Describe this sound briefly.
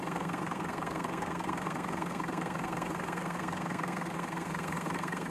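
Diesel engine of a Manitou TLB 740S backhoe loader idling steadily at about 600 rpm while the front loader arm is raised on the hydraulics at idle, with no throttle applied.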